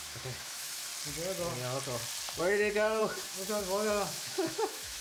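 Chicken wing pieces deep-frying in hot oil in a pot, a steady sizzle during the second fry that crisps the skin. A voice speaks a few short words over it between about one and five seconds in.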